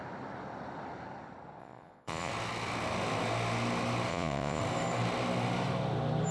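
Steady roadside traffic noise that fades out about two seconds in. After a cut, a heavy engine runs steadily, loudly, under a strong rush of compressed air blasting water and grit out of a pothole.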